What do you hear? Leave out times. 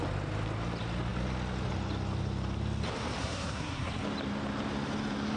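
Classic air-cooled Volkswagen Beetles driving past one after another, their flat-four engines running.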